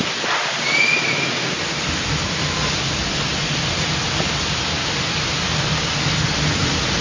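Rainstorm with heavy rain and gusting wind, the wind buffeting the microphone in a steady low rumble. A single short high chirp sounds about a second in.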